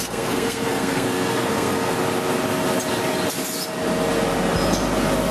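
Z-fold hand towel folding and wrapping machinery running: a steady mechanical hum and hiss, with a few brief clacks.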